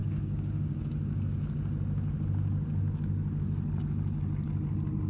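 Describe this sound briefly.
Pickup truck engine idling steadily close by.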